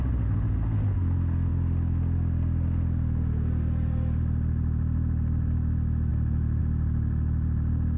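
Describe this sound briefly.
Snowmobile engine running.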